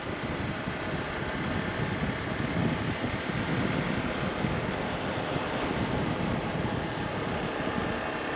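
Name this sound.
motorcycle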